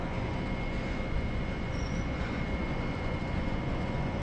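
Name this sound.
ambience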